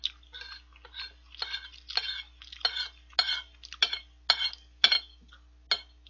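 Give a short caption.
Metal spoon clinking and scraping against a ceramic plate while scooping curry and rice, mixed with close-up chewing.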